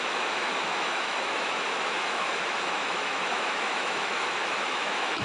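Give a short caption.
Shallow river rushing steadily over a rocky riffle.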